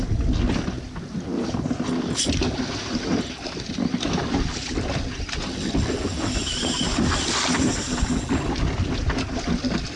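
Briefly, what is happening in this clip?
Wind buffeting a GoPro's microphone aboard a small fishing boat, an uneven low rumble with a few stronger gusts. A faint steady hum runs underneath.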